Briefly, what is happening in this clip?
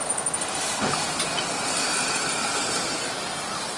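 Steam railway noise from GWR pannier tank engine 1369 and its coaches moving through the station: a rumble with scattered wheel clicks.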